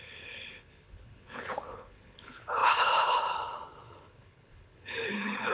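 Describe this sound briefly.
A woman breathing audibly through a Pilates rolling exercise: a run of long, rushing in- and out-breaths with short pauses between them, paced with each roll.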